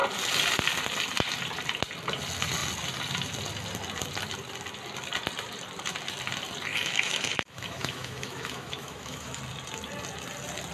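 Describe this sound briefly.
Hot oil sizzling in a frying pan as green chillies fry with whole spices.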